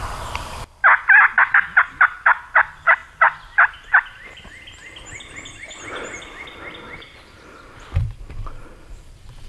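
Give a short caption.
Wild turkey gobblers gobbling.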